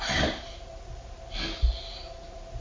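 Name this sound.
dog breathing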